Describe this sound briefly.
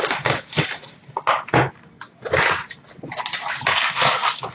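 Trading card box and packs being torn open and handled by hand: irregular tearing, crinkling and rustling of cardboard and wrapper, with small knocks.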